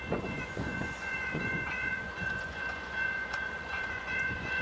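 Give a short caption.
Freight train's wheel flanges squealing against the rail as it rounds a sharp curve.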